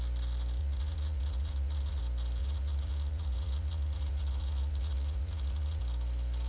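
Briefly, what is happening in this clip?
Desktop computer running, its hard disk drives and fans giving a steady low hum with several steady tones over a faint even hiss.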